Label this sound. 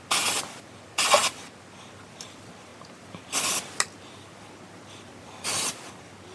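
aerosol spray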